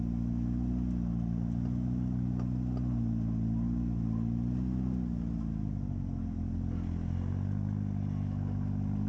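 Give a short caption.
Off-road buggy's engine running at low speed while crawling over rock, the revs rising and falling several times.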